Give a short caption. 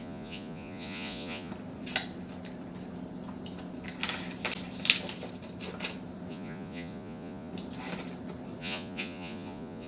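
Close-up eating sounds of someone eating spicy seasoned raw crab by hand: irregular wet smacking, sucking and crackling clicks as the crab pieces are bitten and sucked, over a steady low hum.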